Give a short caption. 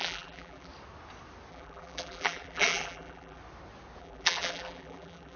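Hands working the metal fastening and housing of a walk-behind tractor's oil-bath air filter while its wing nut is unscrewed: a handful of separate clicks, knocks and scrapes.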